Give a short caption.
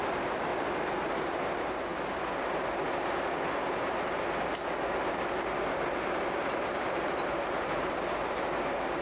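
Steady rushing cabin noise of a jet airliner in cruise flight, from the engines and the airflow.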